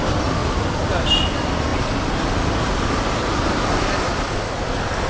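A motorcycle riding through city traffic: a steady low rumble of engine, tyres and wind on the microphone, with surrounding traffic. About 1.1 s in there is one brief high-pitched beep.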